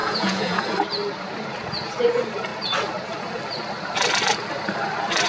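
Two short bursts of rapid camera shutter clicks, the first about four seconds in and the second about a second later. Under them a faint short high note repeats about once a second.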